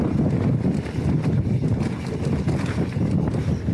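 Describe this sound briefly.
Mountain bike rolling fast down a rough dirt trail: the tyres rumble over the ground and the bike rattles with rapid, irregular knocks as it jolts over bumps.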